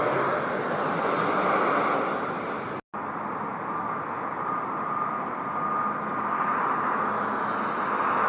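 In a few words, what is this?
aircraft engine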